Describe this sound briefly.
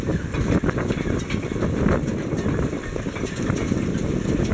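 Tractor engine running steadily to power the hitched round baler's hydraulics, with wind buffeting the microphone.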